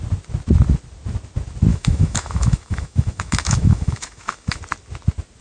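Footsteps crunching on dry grass and gravel, with irregular low thumps and sharp crackles.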